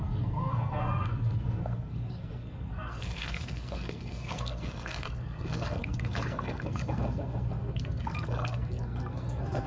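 Water splashing and dribbling as hands swish and rinse broccoli florets in a stainless-steel bowl of water, starting about two and a half seconds in.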